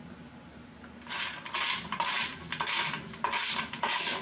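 Socket ratchet clicking in quick strokes, about two a second, starting about a second in, as the bolt holding the oil pickup tube bracket is run down.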